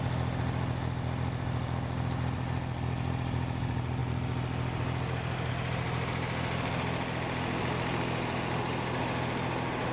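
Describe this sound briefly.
Rebuilt Corvair 140 hp air-cooled flat-six running steadily at a fast idle, cold with the chokes on, exhausting through a single muffler.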